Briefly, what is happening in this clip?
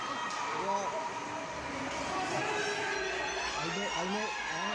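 Youth ice hockey in a rink: spectators talking and calling out over the play, with a few sharp thuds of the puck and players hitting the boards.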